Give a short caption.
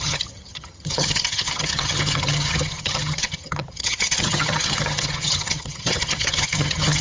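White gym chalk blocks crushed and crumbled between the fingers: dense, dry crunching and crackling in handfuls with short pauses, and one louder thump late on.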